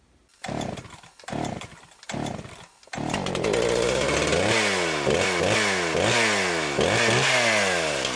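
Chainsaw being pull-started: three short pulls on the starter cord, then the engine catches about three seconds in and is revved in a series of quick blips, each rev sliding back down.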